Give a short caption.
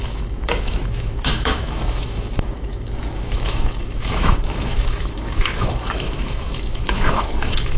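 Spaghetti being stirred and tossed through a thick beef bolognese sauce in a pot: soft wet squelching, broken by scattered sharp clicks of a spatula and metal tongs against the pot.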